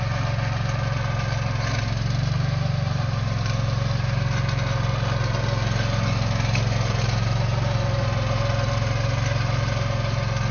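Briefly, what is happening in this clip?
Small Swaraj Code tractor's diesel engine running steadily while it drives a rear rotavator through the soil.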